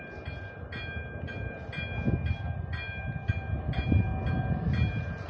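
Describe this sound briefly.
AŽD 71 level-crossing warning signal's bell ringing in evenly spaced strokes.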